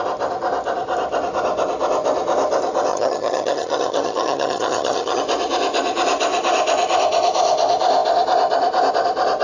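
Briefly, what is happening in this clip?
G-scale Bachmann Climax model locomotive running, its Soundtraxx Tsunami sound decoder playing a fast, rasping chuff through its speaker.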